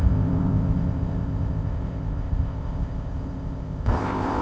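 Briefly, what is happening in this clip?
Street noise dominated by a steady, heavy low rumble of road traffic.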